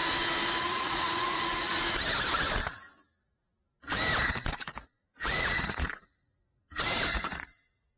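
High-pitched whine of an FPV quadcopter's motors and propellers. About two and a half seconds in it cuts out to silence, then comes back in three short bursts with silent gaps between them. Near the end it returns steadily, its pitch wavering up and down as the throttle changes.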